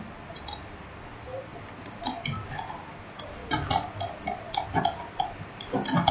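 A run of quick, irregular computer-mouse clicks, starting about two seconds in and coming thickest in the second half.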